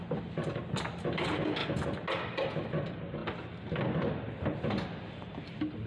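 A run of knocks and clatters from hands working on a Toyota forklift's seat and engine cover, with the loudest knocks about a second and a half, two, four and five seconds in.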